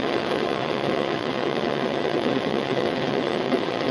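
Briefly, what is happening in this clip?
Eggs boiling in a stainless steel pot: water bubbling steadily, with a fast continuous rattle as the eggs knock against the pot and each other.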